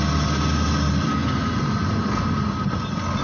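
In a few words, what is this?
truck engine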